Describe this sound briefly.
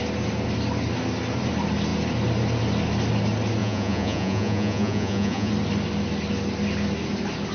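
A steady low hum with an even hiss, like a running fan or pump.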